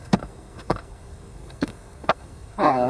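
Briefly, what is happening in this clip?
Scattered sharp clicks and knocks of footsteps and handling on loose stone rubble and a cardboard box.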